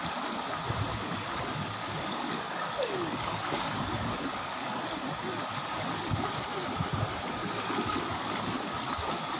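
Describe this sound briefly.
Shallow rocky stream rushing steadily over stones in a waterfall cascade.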